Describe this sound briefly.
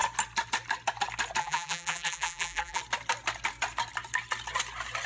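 Wire whisk beating egg and milk in a small stainless steel saucepan.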